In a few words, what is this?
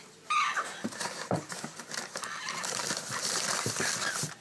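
parrot chick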